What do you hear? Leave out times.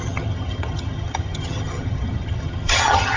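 Metal spoon stirring a thick, simmering stew in a wide metal pan.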